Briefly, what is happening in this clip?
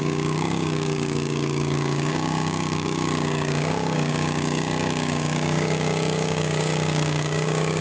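Cub Cadet 582 garden tractor's V-twin engine running hard at steady high revs while pulling a weight-transfer sled.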